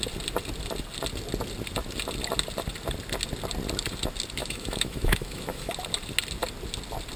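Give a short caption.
Underwater sound through a GoPro's waterproof housing.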